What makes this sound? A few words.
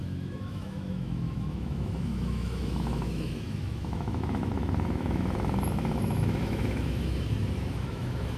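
motorcycle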